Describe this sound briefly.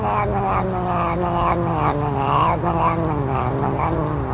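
Long-haired colorpoint cat giving a low, drawn-out yowl that wavers and slowly falls in pitch while a finger pokes at its mouth, the grumbling sound of an annoyed cat.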